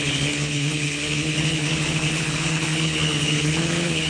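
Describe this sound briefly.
Quadcopter's four NTM Prop Drive 900KV brushless motors spinning 10x4.5 Gemfan props, heard from on board as a loud, buzzing whine.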